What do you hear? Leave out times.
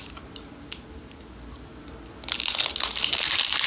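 Crinkling and tearing of a plastic protein-bar wrapper being opened and handled.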